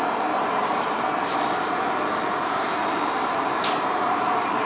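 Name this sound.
diesel engine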